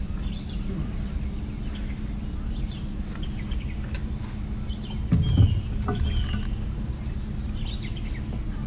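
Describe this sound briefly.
A fish being fought on a rod and reel from a boat.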